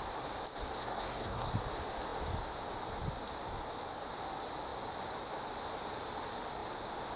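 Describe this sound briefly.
Heavy, wind-driven rain falling in a steady high hiss, with irregular low buffets of wind on the microphone.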